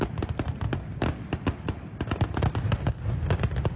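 Fireworks display going off: a rapid, irregular string of sharp bangs and crackling pops, several a second, over a steady low rumble.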